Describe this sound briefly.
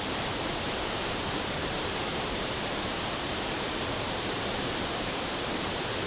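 Steady, unbroken rush of a shallow river flowing over rocks.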